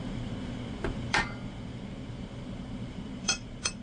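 Sharp metallic clinks of small tools knocked against hard surfaces on a workbench: a light one about a second in, a loud one just after, then three quicker ones near the end.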